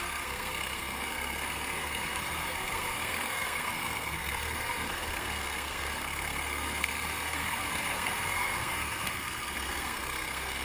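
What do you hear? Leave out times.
Dirt-track racing kart engines running hard at race speed, recorded onboard with a strong low rumble and engine pitch rising and falling through the turns.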